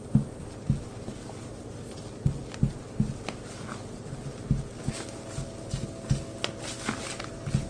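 Rubber spatula folding flour and cocoa into thick whipped-egg sponge batter in a glass bowl: a run of soft, irregular thumps, about two a second, with a few light clicks of the spatula against the glass around the middle.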